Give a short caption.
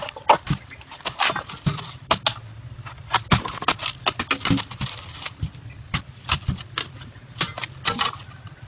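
A machete chopping into bamboo canes.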